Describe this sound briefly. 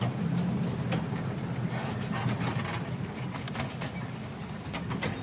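A 7¼-inch gauge miniature railway train running along its track: a steady low rumble of the wheels and carriages, with irregular sharp clicks and clacks.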